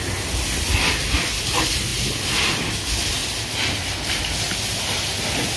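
Water spraying from a hose nozzle onto a car's body during a wash: a steady hiss that surges briefly a few times as the spray moves over the panels.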